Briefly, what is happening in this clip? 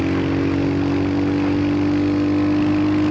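Royal Enfield Hunter 350's single-cylinder engine running under way, its note climbing slowly as it pulls.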